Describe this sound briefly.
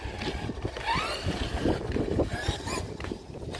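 Radio-controlled monster truck's motor whining as it drives.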